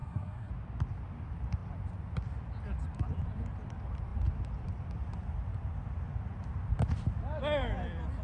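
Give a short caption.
A volleyball struck by hands during a rally.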